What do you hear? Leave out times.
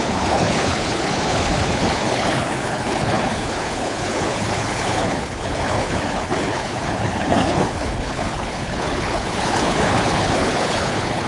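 Rough sea surging and foaming against rocks in a narrow cove, a continuous rushing wash, with wind buffeting the microphone.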